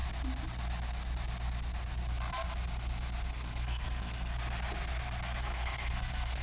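Spirit box, a radio sweeping through stations, giving out steady static hiss over a low hum, with brief snatches of radio sound about two and a half seconds in and again around six seconds.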